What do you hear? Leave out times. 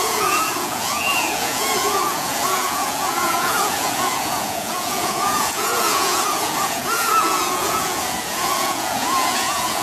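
Several caged drone-soccer quadcopters flying at once, their propellers making a steady whine of many overlapping tones that keep sliding up and down in pitch as the drones speed up, slow and turn.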